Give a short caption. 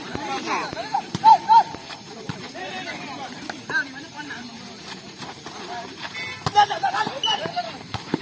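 A volleyball rally: several sharp slaps of the ball being served and struck by hand, the first just after the serve toss, with players and onlookers shouting between the hits.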